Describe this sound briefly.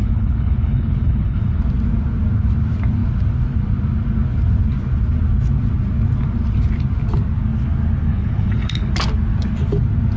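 Steady low background rumble.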